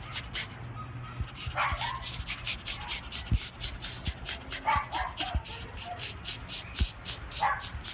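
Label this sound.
dog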